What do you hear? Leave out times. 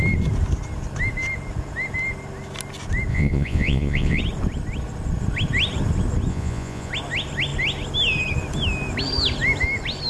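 A stockdog handler's whistle commands to a border collie working cattle.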